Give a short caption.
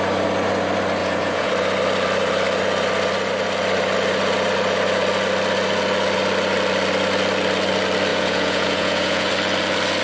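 Minneapolis-Moline G-1350 tractor engine idling steadily at an even speed.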